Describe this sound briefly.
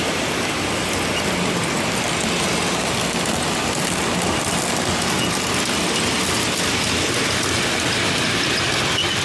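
HO-scale Märklin model trains running on the layout's track: a steady rolling rush of small metal wheels and motors, with a few light clicks scattered through it.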